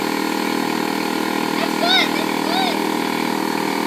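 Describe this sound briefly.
Air compressor running steadily, pressurising a homemade PVC air cannon through its air hose.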